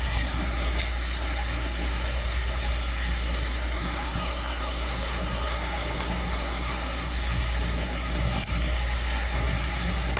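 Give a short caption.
Steady low hum of a running fan or appliance.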